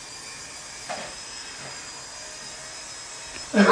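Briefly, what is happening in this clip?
Electric hair clippers buzzing steadily.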